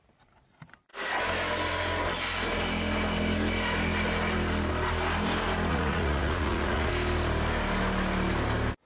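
Power cutting tool running steadily as it cuts through a car's sheet-metal quarter panel. The sound starts abruptly about a second in and cuts off shortly before the end.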